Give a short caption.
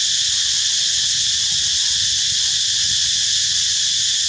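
A loud, steady insect chorus: a continuous high-pitched buzz that does not let up, with a few faint ticks.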